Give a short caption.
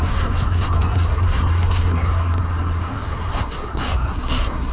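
Pencil scratching on paper in many short, quick strokes as a design is sketched, over a steady low hum.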